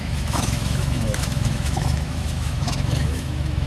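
Outdoor ambience: a steady low rumble with a few scattered clicks and faint short calls.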